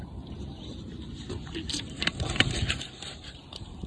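Handling noise from a phone whose lens is covered: a low rubbing rumble, with a cluster of knocks and scrapes from about two seconds in that are the loudest part.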